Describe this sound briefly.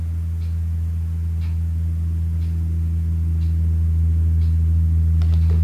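A steady low hum that grows slowly louder.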